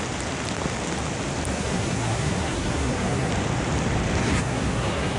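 Steady noise of wind and rain, with wind buffeting the microphone.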